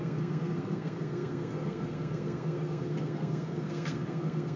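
Airbus A320 cabin noise while taxiing: the jet engines at idle give a steady drone with a low hum and a thin, higher whine. There is a faint click about four seconds in.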